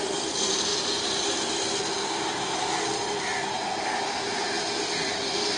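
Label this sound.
outdoor ambience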